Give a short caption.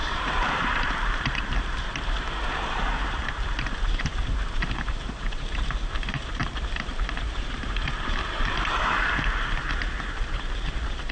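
Many runners' footfalls clicking irregularly on tarmac over the steady rolling rumble of a pushed running buggy's wheels, heard close from the buggy, with some wind on the microphone.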